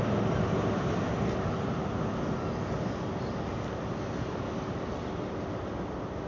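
High Speed Train pulling away, the diesel engine of its Class 43 power car and its wheels on the rails making a steady rumble that slowly fades as the train draws off.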